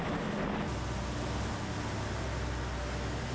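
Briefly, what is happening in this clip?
Canal passenger boat's engine running hard under way, with water rushing and spraying along the hull.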